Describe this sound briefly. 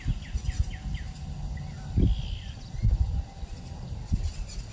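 Birds singing.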